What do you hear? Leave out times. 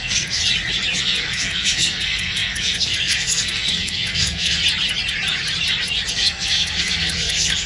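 A flock of aviary birds chirping and calling continuously, many short overlapping chirps with no pause.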